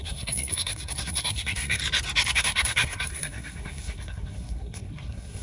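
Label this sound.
dog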